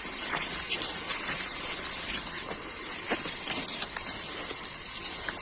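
Tall grass and undergrowth rustling and crackling as people push through it on foot, with scattered small clicks of stems being brushed and bent.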